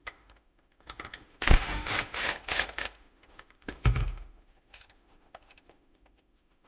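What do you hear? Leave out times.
Handling noise as a quad's stator and its wires are moved about on a workbench.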